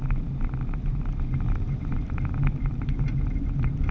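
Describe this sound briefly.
Engine and road noise of a car or truck driving at highway speed, heard from inside the cab: a steady low drone with frequent light clicks and rattles.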